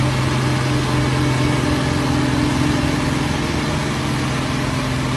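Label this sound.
tractor engine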